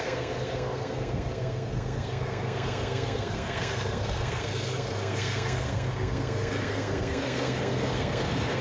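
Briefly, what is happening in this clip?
Two Mitsubishi-built DJ class diesel-electric locomotives hauling a passenger train past at speed, with a steady low engine drone and wheel-on-rail noise over a timber trestle bridge.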